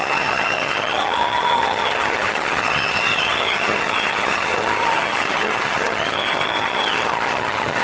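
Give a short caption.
Audience applauding steadily.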